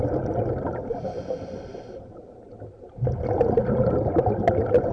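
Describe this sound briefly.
Muffled underwater sound of a swimmer moving through a lake: water rushing and bubbling around the camera in long surges, broken by short lulls.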